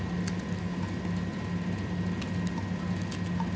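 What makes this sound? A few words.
machine hum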